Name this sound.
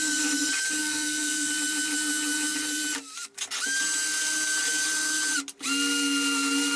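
power sander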